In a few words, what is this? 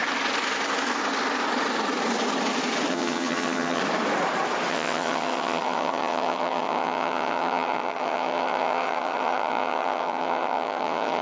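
steam locomotive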